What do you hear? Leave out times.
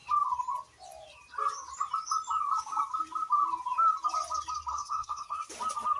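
Caged zebra dove (perkutut) cooing in repeated phrases of quick rolling notes.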